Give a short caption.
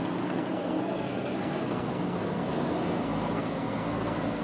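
JCB 3DX backhoe loader's diesel engine running steadily under load while the backhoe digs, its pitch shifting slightly as the hydraulics work.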